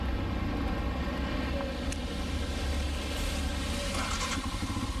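Royal Enfield Himalayan's 411 cc single-cylinder engine running with a steady low rumble; its even firing beat comes through more plainly near the end.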